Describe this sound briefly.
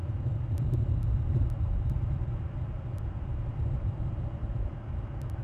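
Wind buffeting an outdoor camera microphone.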